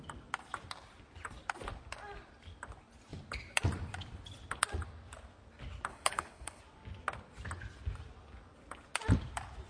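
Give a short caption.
Table tennis rally: the ball clicks off rubber-faced rackets and the table in quick succession.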